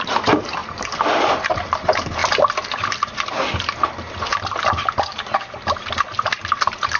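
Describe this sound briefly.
A silicone spatula stirring wet donut dough in a stainless steel bowl: a continuous run of quick wet squelches and scrapes against the metal.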